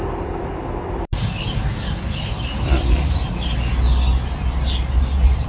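Swiftlets chirping in short, scattered twitters over a steady low hum, with a sudden break in the sound a little over half a second in.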